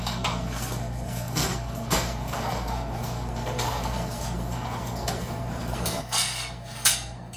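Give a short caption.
Spray mop pad rubbing and sliding over a tiled floor, with a few sharp knocks and clicks along the way.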